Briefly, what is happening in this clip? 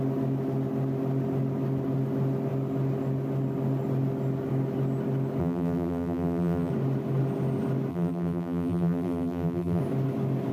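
Single-engine propeller aircraft's engine and propeller at full takeoff power, heard from inside the cockpit.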